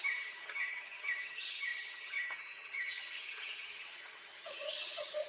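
Insects and birds: a steady high insect drone, a short chirp repeating about twice a second and several falling bird calls. Near the end a lower call begins, repeating rapidly.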